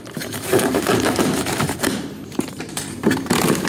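Plastic packaging being pulled and handled: a dense run of irregular crackles, rustles and sharp snaps.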